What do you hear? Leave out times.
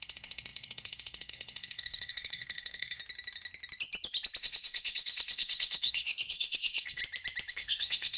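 Lovebird giving a long ngekek.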